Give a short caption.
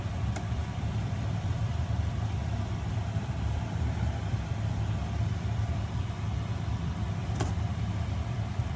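A steady, unbroken low rumble, with a few faint clicks as a wooden spatula stirs noodles and vegetables in a frying pan.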